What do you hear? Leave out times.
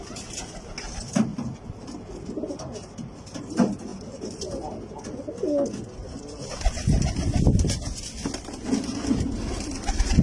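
Red domestic pigeons cooing, low repeated calls with a few sharp clicks.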